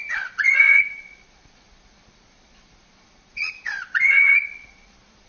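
Cockatiel giving the same short whistled phrase twice, about three and a half seconds apart. Each phrase is a short note that dips in pitch and then a longer, steadier high note.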